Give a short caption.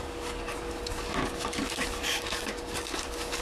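Hands handling packaging.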